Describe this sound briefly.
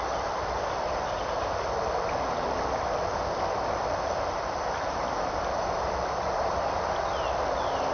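Steady rush of river water flowing.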